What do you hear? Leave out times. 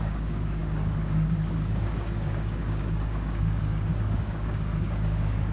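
A motorboat engine running at a steady speed with a low, even drone, mixed with wind and water noise.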